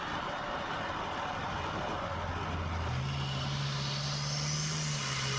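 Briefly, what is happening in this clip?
Toyota 2KD 2.5-litre four-cylinder turbodiesel running hard at highway speed, heard from inside the cabin with steady road noise. Its low note steps up and down in pitch several times as the throttle and gears change.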